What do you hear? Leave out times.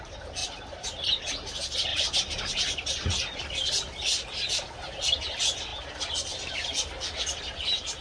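A flock of small cage birds, mainly zebra finches, calling constantly in quick, short, high chirps.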